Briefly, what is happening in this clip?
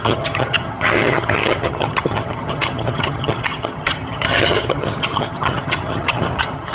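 A person eating raw cucumber: crisp bites and wet, crunchy chewing.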